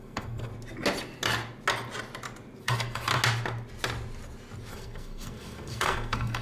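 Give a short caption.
Scattered light clicks, knocks and scraping of hands and a tool working inside an opened all-in-one PC's chassis, freeing the SSD from its bay.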